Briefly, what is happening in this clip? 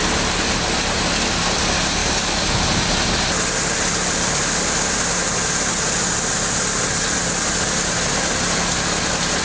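Steady drone of a tractor-driven New Vishwakarma cutter thresher and its engine running.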